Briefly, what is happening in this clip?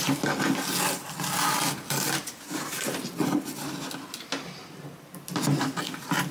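Black+Decker cordless drill boring through the wooden top of a hollow archtop guitar body.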